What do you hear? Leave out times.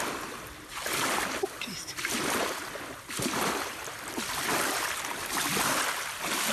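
Small waves lapping onto a sandy beach, washing up and draining back in an irregular rush of water and fizzing foam.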